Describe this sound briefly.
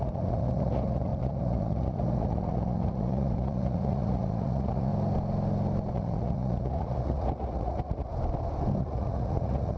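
Motorcycle engine running under throttle while riding uphill, heard from the bike itself.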